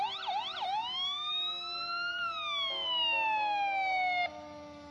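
Fire truck siren: a few quick up-and-down yelp sweeps, then one long wail that rises and slowly falls before cutting off suddenly near the end.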